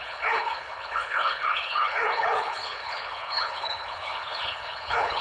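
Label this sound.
dog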